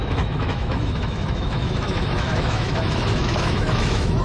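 Steady low rumble with a hiss of noise above it, from a moving vehicle.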